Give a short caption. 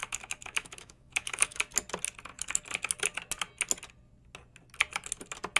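Fast, continuous tapping and clicking, like typing on a keyboard, over a faint steady hum.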